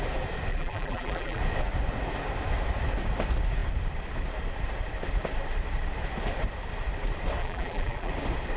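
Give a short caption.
DEMU (diesel-electric multiple unit) train running along the line, heard from on board: a steady heavy rumble with frequent sharp clicks of the wheels over the rails.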